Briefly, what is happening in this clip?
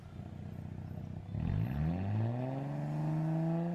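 Mercedes-Benz sedan with an aftermarket racing exhaust being revved from the tailpipe again and again.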